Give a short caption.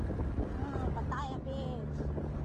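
Road noise while riding along a road: wind rushing over the microphone and traffic.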